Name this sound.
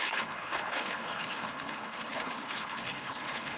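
goat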